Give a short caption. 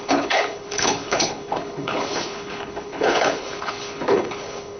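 Irregular metal clinks and clanks of two flat wrenches on a table saw's arbor nut and blade as the blade is changed by hand.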